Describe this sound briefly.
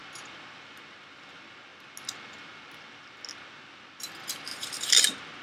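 Aluminium foil crinkling and crackling as foil nail wraps are handled and crumpled, in two spells of quick crisp crackles with a quieter stretch between.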